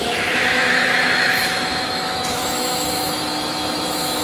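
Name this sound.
press brake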